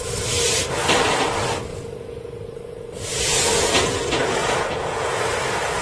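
Soft rubbing as a hand strokes a cat's fur: two swishes of about a second and a half each, a couple of seconds apart, then a fainter steady hiss.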